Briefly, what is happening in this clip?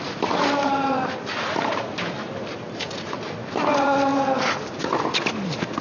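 A clay-court tennis rally.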